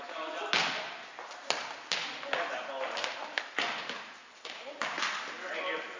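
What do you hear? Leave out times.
Volleyballs being spiked and hitting the gym floor.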